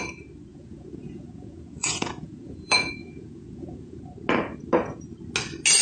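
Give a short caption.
A cup knocking against the rim of a glass bowl while flour is tipped out of it: about seven sharp clinks at irregular intervals, some ringing briefly.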